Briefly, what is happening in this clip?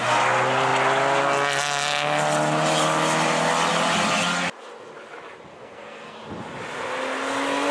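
Porsche 911 race cars passing one after another, their flat-six engines rising and falling in pitch as they brake, shift and accelerate.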